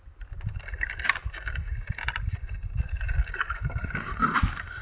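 Wind rumbling on the microphone, with scattered creaks and knocks from a bamboo pole walkway being walked on over a fish pond.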